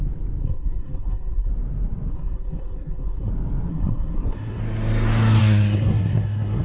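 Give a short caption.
Steady low road rumble inside a moving car.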